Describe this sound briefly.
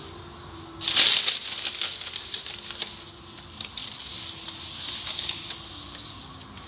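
Automatic tunnel car wash heard from inside the car.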